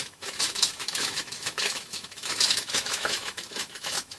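Toy tea set packaging crinkling as it is unwrapped by hand, in quick, irregular rustles.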